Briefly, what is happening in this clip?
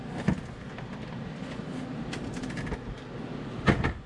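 Scattered metal clinks and knocks as parts of a Follett ice machine's auger assembly are handled and fitted onto the auger shaft, over a steady low machine hum.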